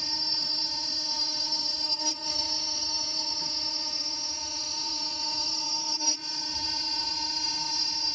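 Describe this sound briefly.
A CNC router's 2.2 kW, 24,000 rpm spindle and end mill milling 20 mm aluminium plate.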